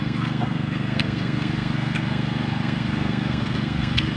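Crisp crunches of a raw cucumber being chewed and bitten, four sharp crunches about a second apart, the last as a fresh bite is taken near the end. Under them runs a steady low drone.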